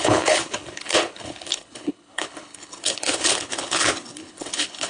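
Paper seed packets crinkling and rustling as they are handled, with a few sharp crackles: the strongest near the start, about a second in, and about four seconds in.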